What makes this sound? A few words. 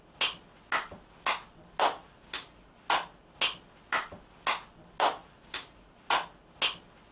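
clapping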